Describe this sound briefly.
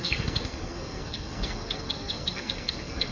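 Natural bush ambience: a steady high insect drone with rapid, even ticking, overlaid by scattered short high chirping calls that come in clusters.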